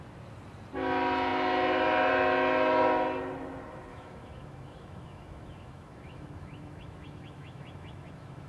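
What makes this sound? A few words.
train horn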